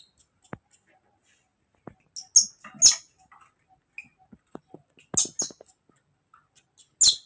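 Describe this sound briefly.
Baby macaque calling.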